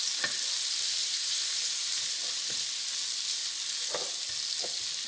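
Sliced onion and minced garlic sizzling gently in oil in a nonstick wok over low heat, softening to bring out their aroma. It is a steady hiss with a few faint ticks.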